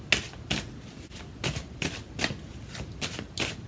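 A deck of tarot cards being shuffled by hand: short, soft riffling strokes about two to three a second, with a brief pause about a second in.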